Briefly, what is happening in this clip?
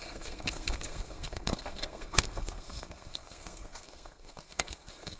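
Enduro mountain bike rolling down a rocky, gravelly singletrack: tyres crunching and scraping over loose stones, with frequent knocks and rattles as the bike strikes rocks, a few of them sharper and louder.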